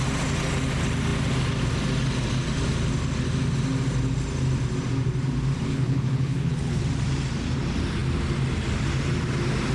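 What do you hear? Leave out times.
Lawn mower engine running steadily at working speed through thick grass.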